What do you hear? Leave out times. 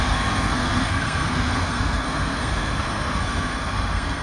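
Motorcycle on the move, engine and wind noise loud on a bike-mounted camera.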